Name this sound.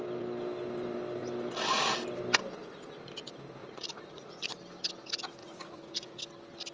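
sewing machine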